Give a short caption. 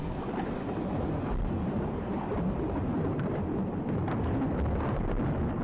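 Loud, rough rumbling noise of an action camera carried just above a shallow river: wind buffeting the microphone, mixed with water splashing around wading boots.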